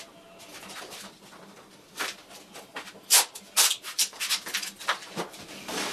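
Handling noise of cork underlayment sheets and plastic floor sheeting being laid and taped: a run of sharp crackles and taps through the middle, then a brief rustling swell near the end as a cork sheet is moved.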